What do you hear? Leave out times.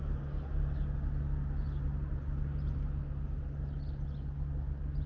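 Walking ambience: footsteps on stone paving over a steady low rumble, with scattered short high chirps and ticks.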